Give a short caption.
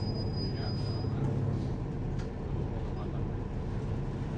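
NABI 416.15 transit bus heard from inside at the rear.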